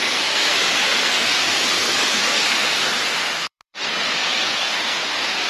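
Water rushing steadily down a 60-foot sliding cascade waterfall, an even hiss. The sound cuts out for a moment about two-thirds of the way through, then the same rush resumes.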